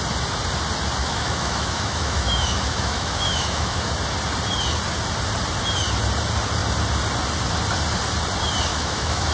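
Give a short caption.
Steady rustle of wind through tree foliage.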